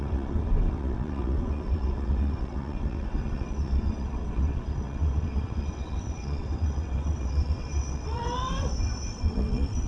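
VR InterCity 2 double-decker train approaching, a steady low rumble of wheels on rail. A thin high squeal joins about two-thirds of the way through, and a short rising tone sounds near the end.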